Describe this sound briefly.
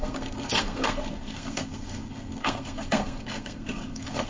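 A cardboard Topps Tribute hobby box being handled and opened by hand: light, scattered taps and clicks of cardboard and packaging.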